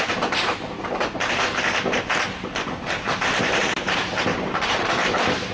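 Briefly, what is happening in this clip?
Rapid, irregular bursts of automatic gunfire, cracks coming in dense volleys.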